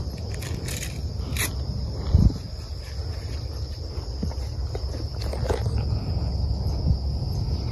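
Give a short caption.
Crickets chirring steadily with a high, even tone, over a low outdoor rumble.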